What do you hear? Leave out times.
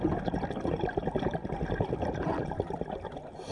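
Scuba diver breathing through a regulator underwater: a long bubbling, gurgling rumble of exhaled bubbles.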